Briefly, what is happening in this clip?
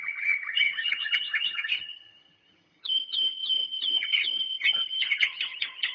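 Birds chirping and trilling in fast, high whistled phrases broken by short pauses.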